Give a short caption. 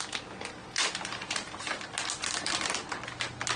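Clear plastic package of an inline suction catheter being pulled open and handled: irregular crinkling and clicking of the plastic.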